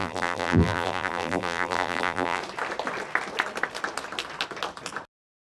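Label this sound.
audience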